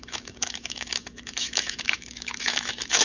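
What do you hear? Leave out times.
A foil trading-card pack wrapper being crinkled and torn open by hand.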